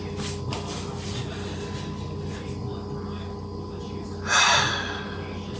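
A man's heavy breath out, like a sigh, about four and a half seconds in, over a steady low hum with a few faint clicks.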